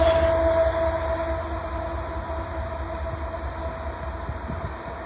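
Canadian Pacific AC4400CWM diesel-electric locomotive, the train's rear distributed-power unit, moving away after passing: a steady whine over a low rumble, fading steadily as it recedes.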